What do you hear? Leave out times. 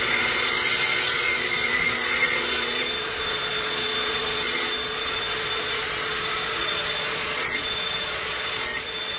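Power tool running steadily through a long cut in frame stock, with a constant motor whine under a rasping sawing noise that swells and fades as the cut goes.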